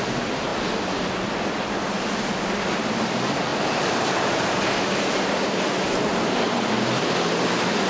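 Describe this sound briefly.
Steady rush of waves, spray and wind around a powerboat running at speed through choppy water, with a low drone from its triple Mercury 300 hp outboards underneath.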